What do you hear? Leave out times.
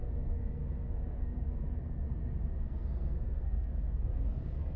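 Renault Citybus 12M city bus on the move, heard from inside the passenger cabin: a steady low engine and road rumble, with a drivetrain whine that rises in pitch several times as the bus picks up speed.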